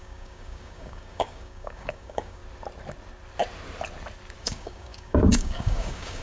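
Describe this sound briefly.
Gulping water from a glass.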